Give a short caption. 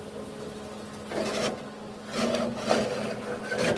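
Aluminium cake tin scraping and clanking against the metal racks of a tin stovetop oven as it is lifted out with a cloth: a series of scrapes and knocks.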